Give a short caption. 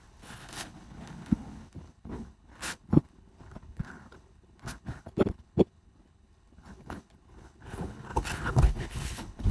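Cat clawing and biting at the torn edge of a cardboard box: irregular scraping, crinkling and tearing of cardboard in bouts, with a few sharp knocks.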